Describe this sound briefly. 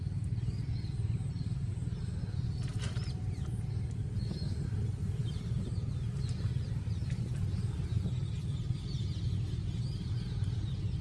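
Steady low background rumble with faint, scattered high chirps over it.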